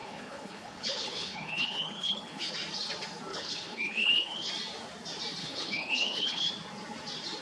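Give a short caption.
Oriental magpie-robin calling.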